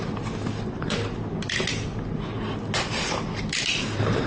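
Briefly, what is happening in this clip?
A small cardboard shipping box handled and turned over in the hands: a scatter of short, sharp scuffs and taps on the cardboard.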